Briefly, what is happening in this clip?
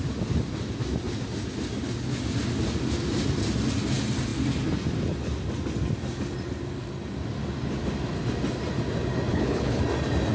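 Freight cars of a Union Pacific manifest train rolling past, a steady loud rumble with the wheels clicking over the rail joints.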